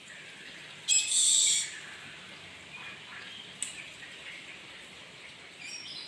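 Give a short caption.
Sliding glass door panels being pushed along their track and their centre handles worked: a few short, loud, high-pitched scraping bursts.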